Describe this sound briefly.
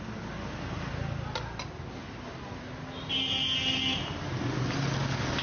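Street traffic running steadily with a low engine drone.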